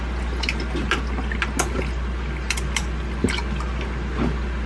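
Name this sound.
ice cubes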